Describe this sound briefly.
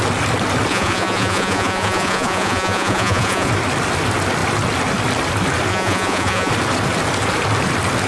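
Steady running-water sound like a flowing stream, used as the masking track of a subliminal-affirmation recording.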